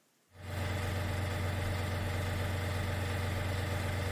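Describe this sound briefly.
A building ventilation system's fan running: a steady low hum with several held tones, speeding up a little and rising slightly in pitch.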